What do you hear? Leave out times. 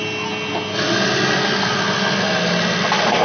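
Stepper motors of a robotic-arm 3D printer humming and whining as the arm drives the print head. A steady hum with several high whining tones runs throughout.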